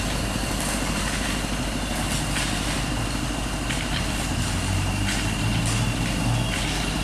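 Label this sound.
dump truck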